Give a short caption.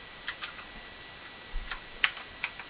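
Typing on a computer keyboard: key clicks come in several short runs with brief pauses between them.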